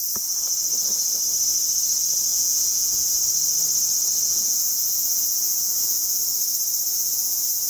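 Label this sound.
cicada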